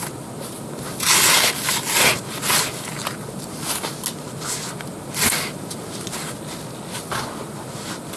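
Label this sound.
snow shovel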